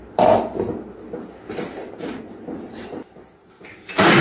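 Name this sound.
mixer grinder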